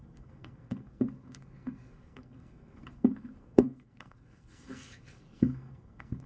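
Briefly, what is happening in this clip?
Irregular plastic clicks and knocks from a Black+Decker cordless drill and its slide-in battery pack being handled, with the pack's release latches being pressed. The clicks come in quick clusters.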